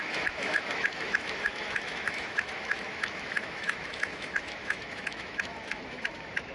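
Steady rhythmic clapping close by, about three claps a second, over a low stadium crowd murmur; the claps grow weaker and stop near the end.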